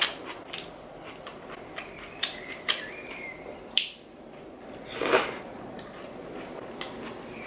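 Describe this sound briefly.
A mouth chewing a doner wrap with fries, picked up close.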